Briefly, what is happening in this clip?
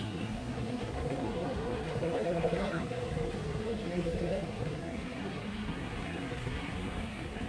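Steady road traffic noise from a busy multi-lane road.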